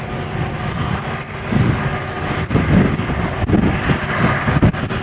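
A CSX freight train's diesel locomotives running past with a steady engine drone. From about two seconds in, wind buffets the microphone in irregular low gusts.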